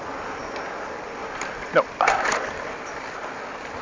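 Steady rush of wind on the microphone of a moving bicycle, with its tyres rolling over the pavement.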